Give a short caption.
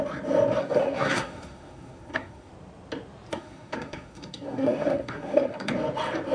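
Hand file rasping in quick back-and-forth strokes on the soft brazed filler around a tractor clutch rod's pin hole, shaving it down to fit the pin. The filing comes in three bouts.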